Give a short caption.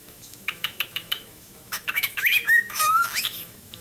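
Grey cockatiel chattering in several bursts of short chirps and sliding whistled notes.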